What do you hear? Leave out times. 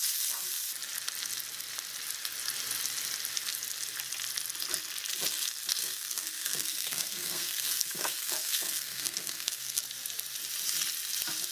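Mushrooms sizzling in a small metal wok over a live flame, with a steady hiss, while a wooden spatula scrapes and taps against the pan as they are stirred.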